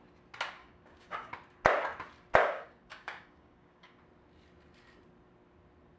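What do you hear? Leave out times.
Daisy Powerline 901 multi-pump pneumatic air rifle being shot and worked over and over.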